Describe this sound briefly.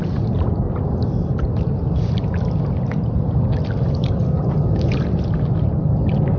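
Paddling a small boat on calm water: a paddle dips and pulls, and water splashes and drips in many small ticks over a steady low rush.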